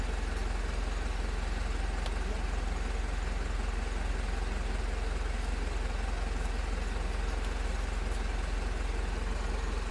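Mitsubishi Fuso 4M50 four-cylinder turbo-diesel idling steadily, then revving up near the end as the accelerator is pressed.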